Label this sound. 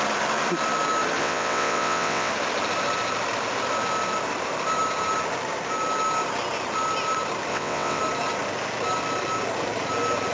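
bus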